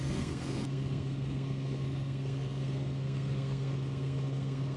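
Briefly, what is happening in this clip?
Helicopter engine and rotor noise heard from inside the cabin: a steady low hum at a constant pitch over a rushing bed, with abrupt jumps in tone a few times.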